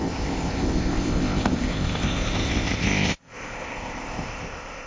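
Road traffic passing close: car engine and tyre noise growing steadily louder as a vehicle approaches, cut off abruptly about three and a half seconds in. It is followed by quieter engine noise from approaching traffic.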